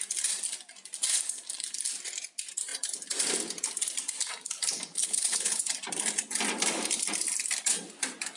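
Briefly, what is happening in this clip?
Blue shipping tape being peeled off a new refrigerator's door and plastic interior: irregular rasping, crackling pulls mixed with short clicks.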